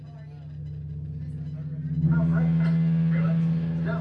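Steady low electrical hum from switched-on stage amplification, with voices talking in the background. About two seconds in, the hum and the overall sound get much louder.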